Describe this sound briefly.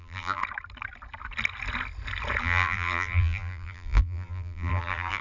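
Sea water rushing and splashing over a handheld action camera as a kiteboarder is pulled through choppy water, with wind buffeting the microphone; the sound surges and drops unevenly as the camera dips into the water and comes out again.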